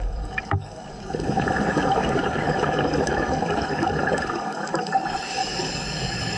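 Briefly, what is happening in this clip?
Scuba diver's regulator underwater.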